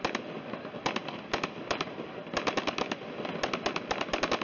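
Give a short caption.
Mascletà firework barrage.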